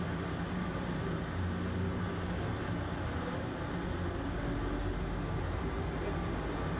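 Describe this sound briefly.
Rubber-tyred automated people mover running through a tunnel, heard from inside the car.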